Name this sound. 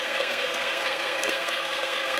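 immersion blender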